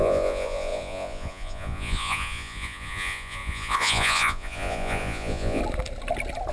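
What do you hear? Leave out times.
Muffled water noise and bubbles heard through an underwater camera.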